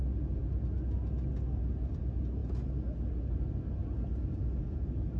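Steady roar inside the cabin of an Airbus A321 descending on approach, mostly low-pitched engine and airflow noise.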